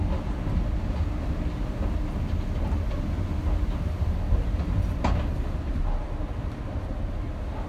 Hodžovo nám., Bratislava-Staré Mesto, Slowakei - empty escalators
empty escalators in the underground of the Hodzovo namestie, Bratislava
Bratislavský kraj, Slovensko, 1 April 2020